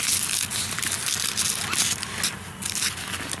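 Nylon tent fabric rustling and crinkling in a rapid run of crackly scratches as the tent's ventilation is opened.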